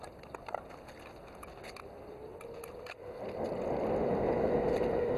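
Water poured from a plastic bottle into a metal pot, the splashing pour starting about three seconds in and growing louder, with a steady ringing tone that rises slightly as the pot fills. Before it, a few light clicks and knocks.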